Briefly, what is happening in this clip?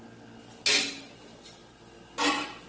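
Kitchenware knocking and clinking: a few sharp knocks spread out.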